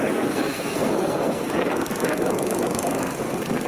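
Gusty wind buffeting the microphone, with the distant rumble of a Boeing 717's rear-mounted jet engines underneath.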